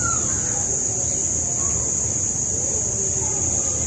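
A steady high-pitched drone that holds unchanged throughout, with one faint short chirp about a quarter second in.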